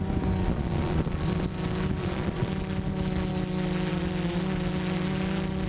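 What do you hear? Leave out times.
Electric motors and propellers of a camera-carrying multirotor drone buzzing steadily in flight. The pitch dips and shifts a few times as it manoeuvres, with wind noise over it.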